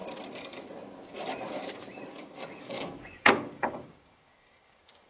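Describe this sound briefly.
Rustling handling noises at a cut log.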